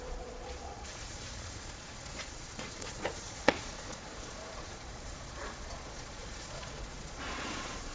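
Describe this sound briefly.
Food frying and sizzling: a steady hiss with a few sharp pops.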